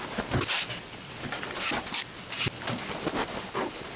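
Wooden boards and clamps being handled on a workbench during a glue-up: a few sharp knocks, the loudest about half a second in, with softer rubbing and scraping between.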